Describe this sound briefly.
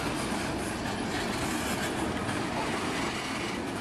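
Freight train of tank cars rolling slowly past, a steady rumble with wheels clattering over the rail joints.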